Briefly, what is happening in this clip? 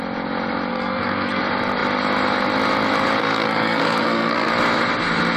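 Bajaj Pulsar RS200's single-cylinder engine through a modified exhaust, accelerating.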